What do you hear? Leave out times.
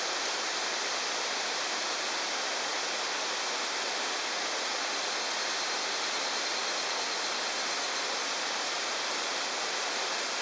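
Steady rushing of a mountain stream: an even, unbroken hiss of flowing water.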